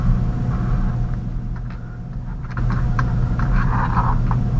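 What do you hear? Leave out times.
Felt-tip marker scratching across paper as letters are drawn.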